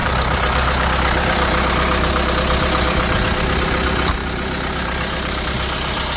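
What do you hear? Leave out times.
Ford 7610 tractor's four-cylinder diesel engine idling steadily.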